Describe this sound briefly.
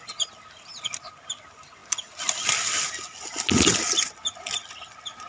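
Leaves and flower spikes of a bushy African basil plant rustling as a hand grabs and bends them.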